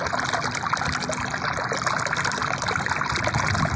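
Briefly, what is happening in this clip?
Shallow stream water gurgling as it trickles through grass and spills into a small frothy pool: a steady, bubbly splashing with no let-up.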